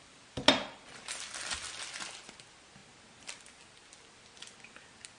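Small items from a survival kit being handled on a table: one sharp clack about a second in, then about a second of crinkling packaging, then a few faint clicks as the pieces are turned over.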